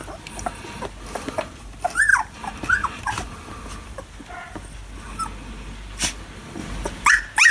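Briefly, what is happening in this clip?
Siberian husky puppies whimpering and crying in short, high squeaks throughout.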